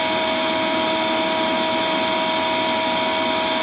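Shop vac running steadily: a constant high motor whine over an even rush of air through the hose.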